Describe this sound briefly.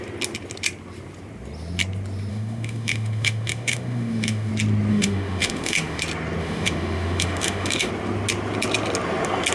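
A 3x3 Rubik's cube being turned by hand: quick, irregular plastic clicks and clacks as its layers are twisted, in rapid runs with short pauses.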